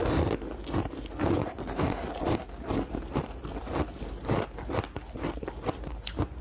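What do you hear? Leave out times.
A person biting and chewing chunks of powdery frozen ice: many crisp crunches in quick succession.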